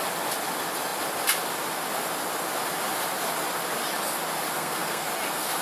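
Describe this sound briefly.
Steady rushing noise of an airliner cabin, an even roar of engines and airflow.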